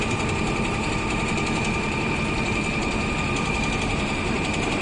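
Richpeace computerized heating-wire sewing machine running steadily as it stitches on grid fabric: a fast, even needle clatter with a steady high whine.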